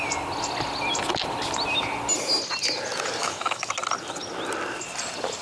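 Mixed spring songbirds chirping and singing, many short high notes and brief whistled glides. A sharp click comes about a second in, and a quick run of clicks comes around three and a half seconds in.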